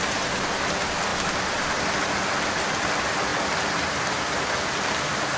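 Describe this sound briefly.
Steady rain falling, an even hiss of many drops on surfaces with no let-up.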